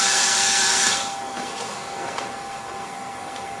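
Electric fuel pump running with the ignition switched on to activate its relay, then stopping about a second in. It is priming the new injection system to build base fuel pressure.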